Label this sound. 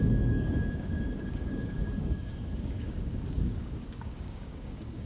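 rumble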